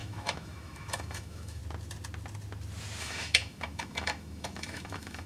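Scattered small metallic clicks of a socket on an extension as the transmission oil pan's rear bolts are turned loose by hand, with one louder click about halfway through.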